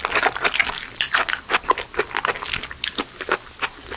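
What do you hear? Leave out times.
Close-miked eating of raw aloe vera gel: a metal spoon scraping the slippery gel off the leaf, and wet slurping and chewing with many sharp mouth clicks.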